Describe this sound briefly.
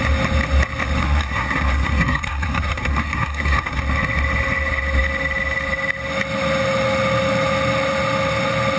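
RC model jet's turbine engine running at idle as the Comp-ARF Flash taxis, heard from a camera mounted on the airframe: a steady whine whose pitch drifts a little up and down over a constant rushing noise and low rumble.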